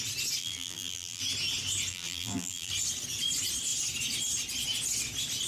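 A brood of gereja pohon nestlings begging for food, a dense, continuous chorus of short, high cheeps from several chicks at once.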